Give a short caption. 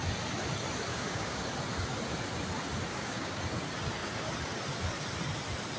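Muddy floodwater rushing through a swollen river channel.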